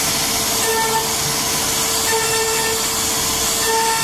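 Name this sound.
CNC router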